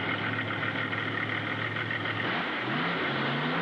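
Mud-racing vehicle's engine idling steadily, then revved up twice in the last second and a half.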